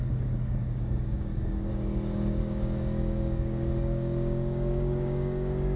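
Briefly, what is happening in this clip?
Honda VFR750 (RC36) 750 cc V4 engine heard from on board while riding. The note climbs and falls with the throttle and jumps at several gear changes.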